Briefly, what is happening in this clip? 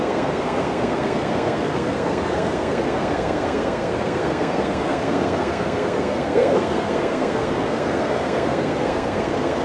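Steady rushing of river water, even and unbroken.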